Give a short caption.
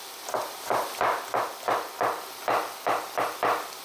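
Chef's knife chopping an orange bell pepper on a plastic cutting board.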